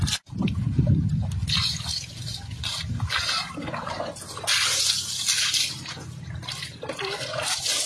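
Water splashing and trickling in irregular bursts as it is poured from a plastic bowl over bare legs and runs onto the ground. The sound cuts out for an instant about half a second in.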